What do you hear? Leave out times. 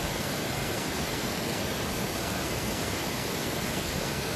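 Small waterfall pouring through a stone weir into a pool: a steady, unbroken rush of falling water.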